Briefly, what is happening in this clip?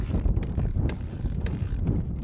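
Wind and handling rumble on the camera's microphone.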